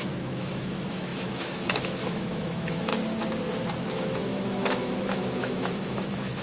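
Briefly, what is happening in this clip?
A cat playing in a wicker basket: scattered light clicks and scratches of its paws and claws on the wicker.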